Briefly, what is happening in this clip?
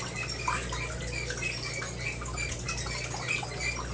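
Steady low hum of running aquarium equipment, an FX6 canister filter and a wave maker.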